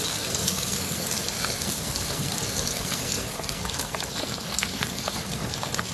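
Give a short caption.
Halved boiled eggs sizzling steadily in hot oil in a nonstick karahi.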